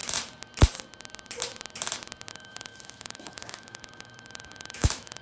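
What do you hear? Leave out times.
Wire-feed welder arc crackling and sputtering in short stop-start bursts, stitch-welding steel on a car chassis rail and crossmember.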